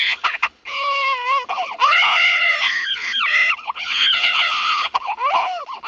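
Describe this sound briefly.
A child crying and wailing: a run of high, wavering cries, one after another.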